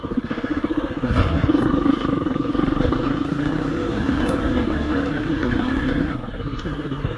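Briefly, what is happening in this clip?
KTM 350 EXC-F single-cylinder four-stroke dirt bike engine pulling up a steep rocky lane.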